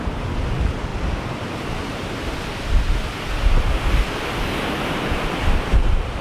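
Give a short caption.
Surf washing on the shore, with wind rumbling on the microphone.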